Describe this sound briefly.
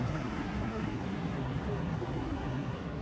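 Ocean surf breaking and washing in, a continuous rush of waves and whitewater with wind buffeting the microphone.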